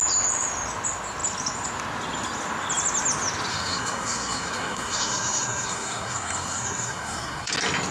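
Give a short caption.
Small birds chirping and singing intermittently in the surrounding trees, over steady faint background noise.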